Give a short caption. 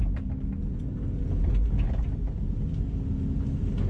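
LiuGong excavator's diesel engine running steadily, heard from inside the cab, as the boom and bucket work through brush. Several sharp knocks and cracks stand out over the engine.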